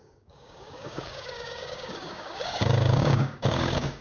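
Cordless impact driver running a structural screw through a shelf bracket into a wall stud. The motor winds up from about half a second in, then hammers loudly in a fast rattle from near three seconds, pauses briefly, and hammers again before stopping.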